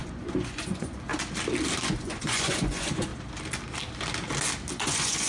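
Wrapping paper rustling and crackling as it is torn off a large gift box, with a longer, louder tear about five seconds in.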